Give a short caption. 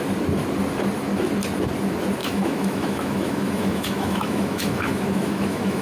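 Close-miked eating sounds: irregular wet mouth clicks, lip smacks and chewing as someone eats meat curry and rice by hand.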